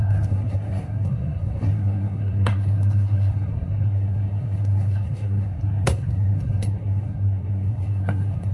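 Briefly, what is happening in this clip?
Steady low hum with scattered sharp clicks and knocks of a kitchen knife cutting raw lung on a cutting board.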